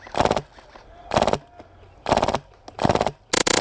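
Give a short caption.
Airsoft rifle firing a string of short rapid-fire bursts, about seven in all.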